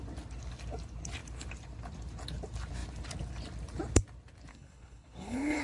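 Young German Shepherd x Belgian puppies eating at a food bowl, with small wet clicks of lapping and chewing. A sharp knock about three and a half seconds in, then a puppy's short whine that rises and falls near the end.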